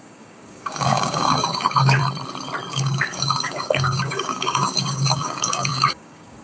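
Water running from the push-lever spigot of a blue plastic water jug into a plastic tub, starting about a second in and cutting off sharply near the end, with a low pulse recurring about twice a second.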